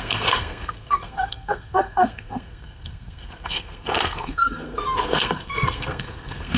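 Four-week-old Labrador puppies giving short, faint whimpers and squeaks, mixed with small knocks and scuffles as they move about.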